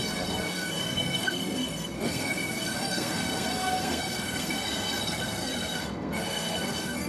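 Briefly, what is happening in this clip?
English Electric 12-cylinder diesel of a Class 37 locomotive running at a standstill, its turbocharger giving the loud, high-pitched whistle these engines are known for.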